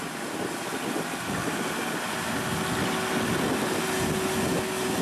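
Kubota combine harvester's diesel engine running steadily, with a steady whine joining about halfway through.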